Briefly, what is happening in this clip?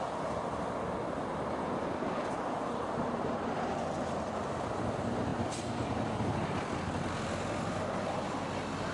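Steady road traffic noise as cars and a truck pass on a highway, a continuous rushing sound with no pauses.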